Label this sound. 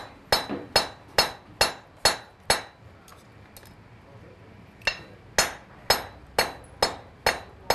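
hammer and anvil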